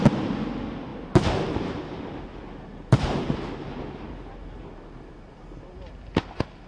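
Aerial firework shells bursting: a cluster of loud bangs just after the start, then single bangs about one and about three seconds in, each trailing off in a long fading rumble, and two fainter cracks near the end.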